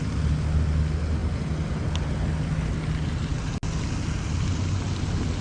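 A steady low mechanical hum over an even wash of outdoor noise, cutting out for an instant about four seconds in.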